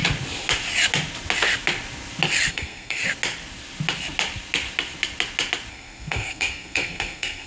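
Chalk on a blackboard: sharp irregular taps and short scrapes, several a second, as lines are drawn.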